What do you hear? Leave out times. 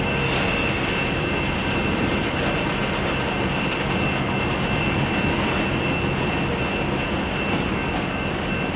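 Freight cars rolling slowly past on steel wheels.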